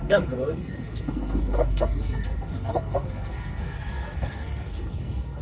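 Chickens clucking, with a few short clucks.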